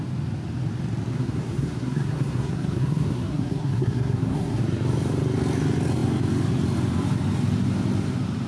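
Low, steady rumble of distant motor traffic, swelling about halfway through and easing off near the end.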